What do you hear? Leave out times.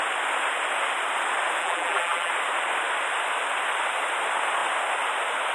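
Loud, steady rush of whitewater from a mountain stream's cascades and waterfall, swollen after a typhoon.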